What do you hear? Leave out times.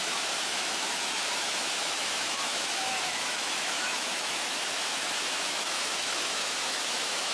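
Waterfall pouring onto rocks close by: a steady, even rush of white water that does not change.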